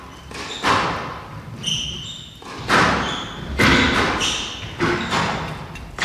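Squash ball rally: a hard rubber ball struck by rackets and smacking off the court walls about once a second, each hit ringing on in the hall, with short squeaks of court shoes on the wooden floor between shots.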